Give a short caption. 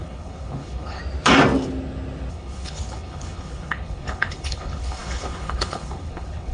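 The metal lid of a Masterbuilt Gravity Series 1050 charcoal grill swinging open.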